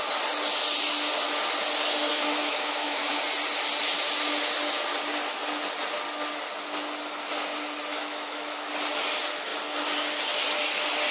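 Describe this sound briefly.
A double steel belt cooling line running.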